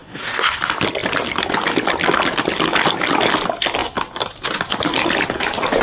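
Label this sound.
food pouch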